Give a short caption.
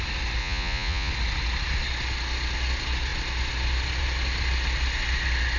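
Kart engine heard from an onboard camera on the kart, running at racing speed, its note swelling and easing several times as the kart accelerates and lifts through the corners.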